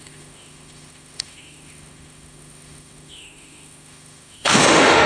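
A single shot from a Magnum Research BFR revolver in .460 S&W Magnum, sudden and loud about three-quarters of the way in. Its report dies away over about a second.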